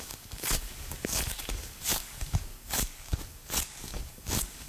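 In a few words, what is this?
squishy toy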